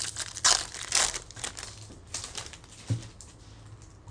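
Foil trading-card pack wrapper crinkling and tearing as it is ripped open, loudest in the first second and a half. Quieter rustling follows, with a soft knock about three seconds in.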